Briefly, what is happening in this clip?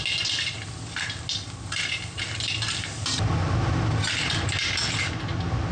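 Sambal chilli paste and shell-on cockles frying and sizzling in hot oil in a stainless steel wok, with a metal spatula repeatedly scraping and clicking against the wok as they are stirred.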